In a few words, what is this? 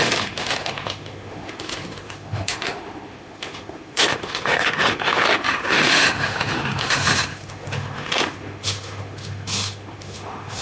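plastic packaging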